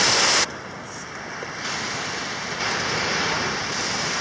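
Steady rushing wash of ocean surf with wind buffeting the microphone; a louder, hissier stretch at the very start cuts off suddenly.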